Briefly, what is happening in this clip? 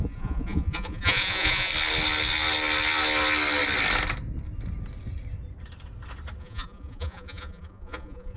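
Milwaukee cordless electric ratchet running in three long bursts, with quieter clicking and handling between them. It is driving down the bolts of a sway-bar bushing bracket on the axle.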